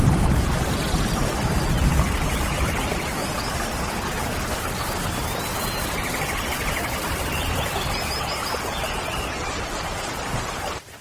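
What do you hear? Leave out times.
Steady rain falling.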